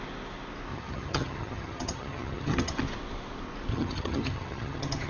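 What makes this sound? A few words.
computer keyboard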